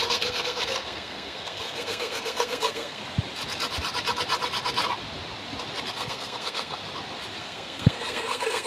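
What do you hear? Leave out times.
Insects buzzing in the forest.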